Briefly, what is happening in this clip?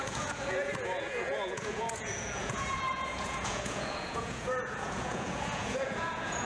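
Basketball game sound in a gym: a ball dribbling and bouncing on a hardwood court, with players' and spectators' voices and shouts throughout.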